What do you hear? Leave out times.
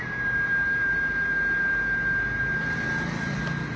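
A person whistling three long, steady held notes.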